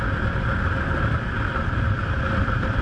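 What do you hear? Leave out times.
Motorcycle at a steady cruise on the open road: an even engine drone mixed with wind and tyre rush, with no change in speed.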